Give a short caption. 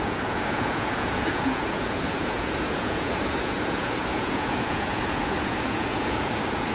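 Nyahururu Falls, a large waterfall, pouring steadily into its pool: a dense, unbroken rush of falling water heard from close below.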